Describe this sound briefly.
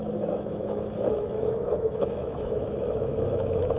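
Wind rushing over the microphone of a camera mounted on a moving bicycle, with road rumble and small rattles from the bike.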